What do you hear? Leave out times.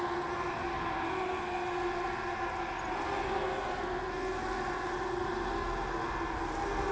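Film soundtrack: a loud, sustained layered chord-like drone that starts suddenly and holds with small shifts.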